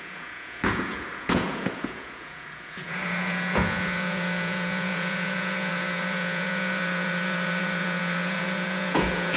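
Two sharp knocks, then a small electric motor starts about a third of the way in and runs with a steady, even hum; one more knock comes near the end.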